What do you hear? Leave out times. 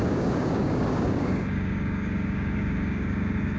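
The Velocity Twin's two DeltaHawk DHK180A jet-fuel diesel aircraft engines running at low power on the ground.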